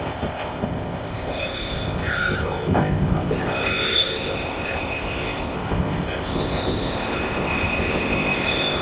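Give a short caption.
Siemens-built MBTA Blue Line subway train pulling in along the platform.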